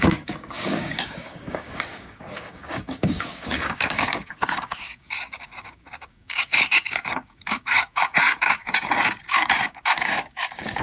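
A sheet of folded paper is rubbed and scraped as it is creased by hand. After a short pause around the middle, scissors cut through the doubled paper in a quick run of short snips.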